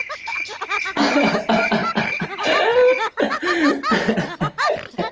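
Laughter in short breathy bursts. A thin, high beep pulses about four times a second behind it through the first half.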